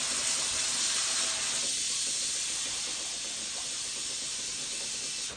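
Kitchen faucet running cold water into a bowl in the sink, a steady hiss of water that changes in tone about one and a half seconds in and shuts off just before the end.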